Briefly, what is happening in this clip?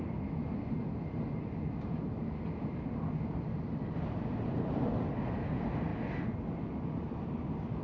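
Nozomi Shinkansen bullet train running at speed, heard from inside the passenger car.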